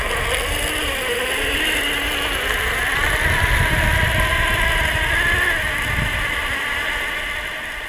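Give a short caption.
Gear and motor whine from an RC snowcat's brushed 540 electric motors driving homemade metal gearboxes, rising and falling in pitch with the throttle as the tracks work through snow. A few sharp clicks come through along the way.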